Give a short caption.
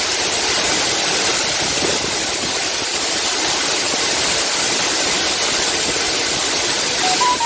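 Two tall waterfalls plunging onto a shallow rock pool, a steady, even rush of falling water.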